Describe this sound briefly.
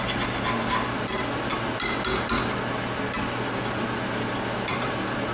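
A spatula stirring and scraping egg and rice around a stainless steel frying pan.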